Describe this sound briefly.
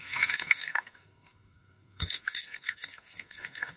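Wire whisk beating batter in a stainless steel bowl, its wires clinking rapidly against the metal sides.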